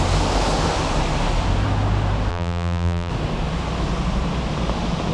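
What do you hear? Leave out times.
City street traffic on wet roads: cars passing one after another with tyre hiss on wet tarmac over a low engine rumble.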